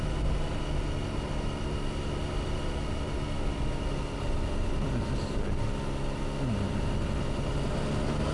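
Triumph Tiger 1050's inline three-cylinder engine running steadily under load on an uphill climb, with wind and road noise over it; near the end the engine pitch starts to rise as it accelerates.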